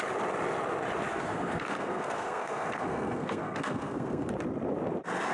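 Skateboard wheels rolling on concrete, with several sharp clacks of the board popping off and landing. Near the end a board rolls close by and the rolling noise gets louder.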